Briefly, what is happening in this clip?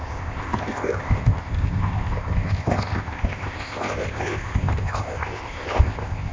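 Wind buffeting the microphone over choppy lake water, with small waves slapping and splashing.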